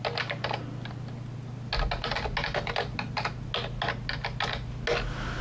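Typing on a computer keyboard: a few keystrokes, then a quick run of keystrokes lasting about three seconds. A faint steady low hum runs underneath.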